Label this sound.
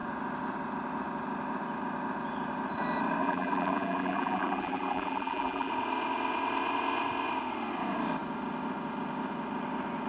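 model boat engine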